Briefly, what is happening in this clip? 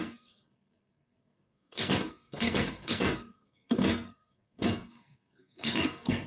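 Prima manual typewriter keys being struck one at a time, slowly and unevenly: about a dozen sharp strokes, singly and in small clusters.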